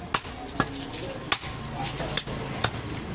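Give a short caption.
Large butcher's knife chopping goat meat against a wooden log chopping block.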